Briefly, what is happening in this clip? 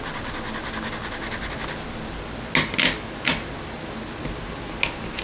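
Caran d'Ache Neocolor II wax pastel scribbled across sketchbook paper, a faint dry scratching.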